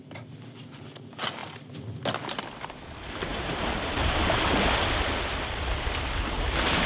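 Small waves breaking and washing up a sandy beach, building from about two and a half seconds in and swelling twice. Before that there is a quiet stretch with a few faint knocks.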